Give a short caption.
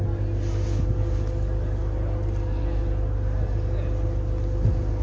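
Two Class 185 diesel multiple units idling at the platform: their underfloor Cummins diesel engines make a steady low drone, with a steady higher hum on top.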